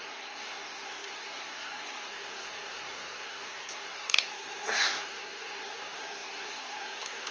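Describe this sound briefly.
Light clicks and brief rustles of small pieces of thin sheet steel being handled, over a steady background hum with a faint steady tone.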